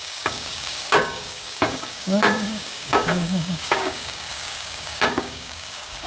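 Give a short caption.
Ground beef sizzling on a Blackstone steel flat-top griddle while a metal spatula chops and scrapes through it. The blade hits the griddle top with sharp, unevenly spaced clacks, about eight of them.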